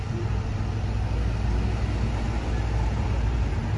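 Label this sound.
vehicle horn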